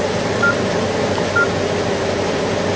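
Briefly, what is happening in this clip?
Nokia E63 keypad tones: four short, identical high beeps as the navigation key is pressed.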